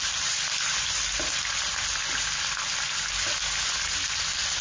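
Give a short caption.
Potato cubes and sliced onions sizzling in oil in a non-stick frying pan, a steady hiss. A wooden spatula stirring them scrapes and clicks against the pan now and then.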